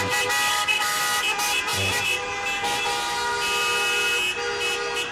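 Several car horns honking at once in long, overlapping blasts. Near the end a rising-and-falling wail sounds a few times.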